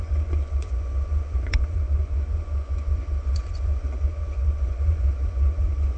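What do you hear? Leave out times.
Wind buffeting the microphone with water spray and knocks as a rigid-hull inflatable boat runs over the sea.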